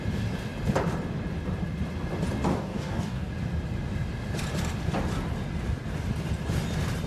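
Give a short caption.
Freight train of container flatcars rolling past at speed: a continuous low rumble with irregular wheel clacks over the rail joints and a faint steady high whine.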